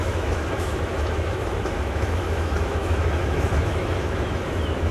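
Hitachi diesel-electric locomotive running light at slow speed, its engine giving a steady low rumble.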